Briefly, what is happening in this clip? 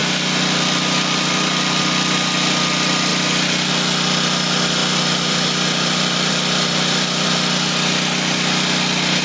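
Generac XG8000E portable generator's engine running steadily at light load, under a third of its rating.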